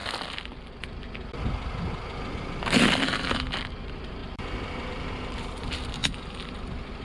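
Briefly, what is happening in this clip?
A car tyre slowly rolls over and crushes plastic-wrapped snack packets, an instant noodle packet and candy packets, several times in turn, each time with a burst of crunching and crackling. Under it the car's engine idles with a steady low hum.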